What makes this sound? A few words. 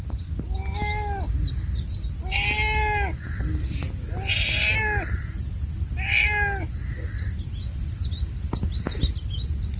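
cat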